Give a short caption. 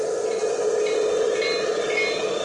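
G-scale model freight cars rolling along garden railroad track, the wheels clicking in a steady rhythm over the rail joints.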